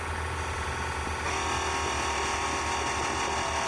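Keurig Kold soda machine running as it finishes dispensing a drink: a steady mechanical hum with a whine, growing a little louder about one and a half seconds in.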